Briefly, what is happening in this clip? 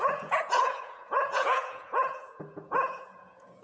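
A pack of stray dogs barking nonstop, several dogs' rapid barks overlapping.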